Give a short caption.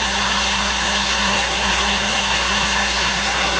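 Electric heat gun running steadily, its fan blowing with a constant motor hum, heating a freshly powder-painted jig head.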